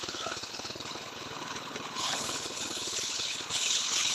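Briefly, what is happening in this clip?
Homemade engine-driven circular saw bench running steadily while its blade rips mahogany into planks.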